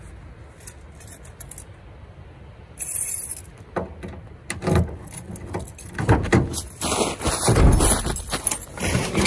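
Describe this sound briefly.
Metal gear clanking, rattling and scraping in repeated bouts as it is handled at a truck's rear hitch.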